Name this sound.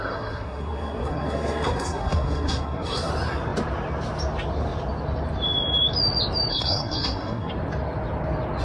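rooster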